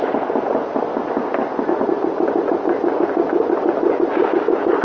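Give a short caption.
Distant New Year's fireworks and firecrackers crackling and popping without pause.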